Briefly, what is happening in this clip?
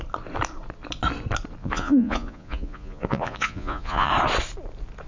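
Close-miked biting and chewing of crusty baked bread, a steady run of crunches and mouth sounds.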